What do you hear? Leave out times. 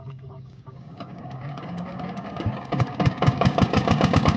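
Lister-type single-cylinder diesel engine driving an irrigation water pump.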